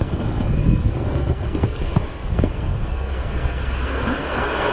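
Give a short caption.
Wind buffeting the camera microphone with a low rumble, over the wash of surf, with scattered knocks from the hands on the rod and reel.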